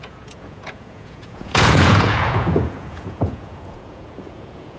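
A single gunshot, sudden and loud, about two seconds in, ringing out and dying away over about a second. A few faint clicks come before it.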